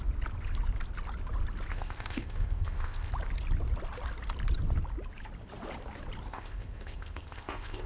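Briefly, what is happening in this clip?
Double-bladed kayak paddle strokes splashing and dripping in the water beside the hull, with water lapping against the kayak, over a steady low rumble.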